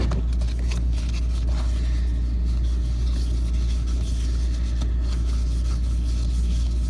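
2019 Topps Heritage Minor League cardboard baseball cards sliding and rubbing against one another as a stack is fanned through by hand, with light irregular flicks, over a steady low hum.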